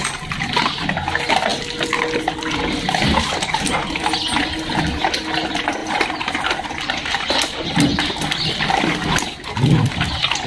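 A crowd of dogs, German shepherds and Labradors among them, jostling together on a tiled floor: short whines over a busy run of clicks and scuffling.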